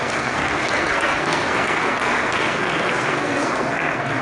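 Audience applauding: a steady patter of many hands clapping that starts abruptly and dies away near the end.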